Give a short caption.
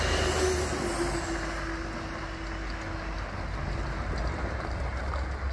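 2001 Kenworth T800 day cab tractor's diesel engine running as the truck drives slowly across the yard.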